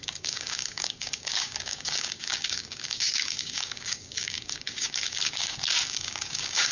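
Shiny foil wrapper of a trading-card pack crinkling and tearing as fingers peel its crimped top seal apart, a steady run of crackles with a few louder rips.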